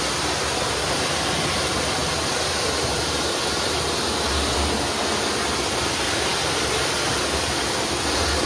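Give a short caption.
Tile-and-grout cleaning equipment running: a steady rushing hiss of spraying water, without a break.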